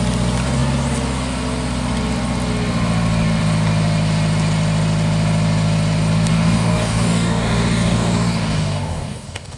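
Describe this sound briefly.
Engine of a boom lift running as the boom and basket are moved, its note shifting a couple of times.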